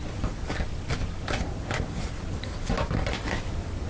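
A deck of tarot cards being shuffled and handled by hand: faint, irregular soft flicks and taps of card stock, the clearest a little before the end as a card is drawn.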